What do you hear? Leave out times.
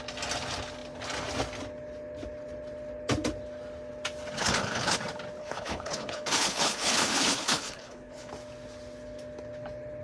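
Plastic pet-food packets rustling and crackling in several bursts as they are handled on shop shelves, with scattered clicks, over a steady hum.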